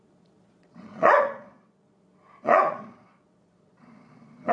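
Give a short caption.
Yellow Labrador-type dog barking with a bone in its mouth while in a play bow, a typical invitation to play.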